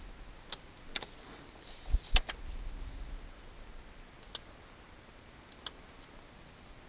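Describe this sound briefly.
Computer mouse buttons clicking: about eight faint clicks spread irregularly, some in quick pairs.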